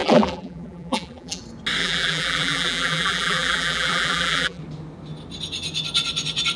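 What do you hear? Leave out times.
A few sharp clinks of ice and glass.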